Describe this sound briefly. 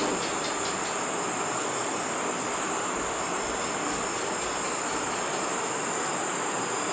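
A steady, high-pitched insect trill of the cricket kind runs on without a break, over a constant background hiss.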